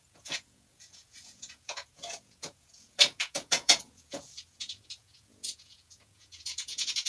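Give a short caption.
Hand tools and bolts clinking and knocking on metal while a small engine is bolted onto a mini bike frame.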